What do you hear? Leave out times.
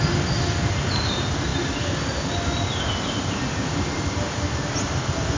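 Weaverbirds chirping and chattering in a tree.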